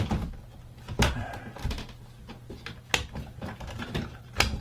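A plastic electrical box being worked into a drywall cutout, knocking and clicking sharply against the wall about five times.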